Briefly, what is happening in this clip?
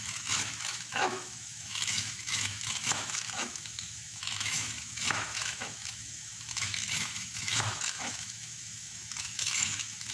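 Chef's knife shredding a head of cabbage on a plastic cutting board.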